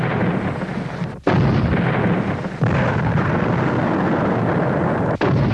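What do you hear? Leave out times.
Artillery fire and shell explosions: a dense, rumbling run of blasts, each segment starting abruptly as if spliced in.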